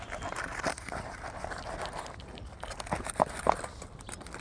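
A knife carving a whole roasted suckling pig on a wooden cutting board: the crisp skin crackles and crunches as it is cut, with scattered clicks and knocks. Two short, sharp sounds come a little over three seconds in.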